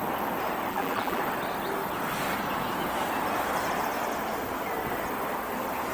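Scania truck and trailer driving along a highway: a steady, even rush of engine and road noise.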